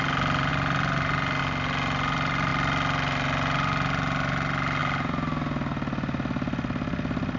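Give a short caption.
Two-wheel walking tractor's single-cylinder diesel engine running under load as it hauls a trailer of rice sacks through mud and stubble.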